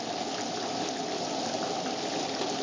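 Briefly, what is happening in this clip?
Noodles sizzling and frying in a wok over a high-powered gas burner, over a steady roar, with frequent clicks and scrapes of a metal ladle against the wok as the food is tossed.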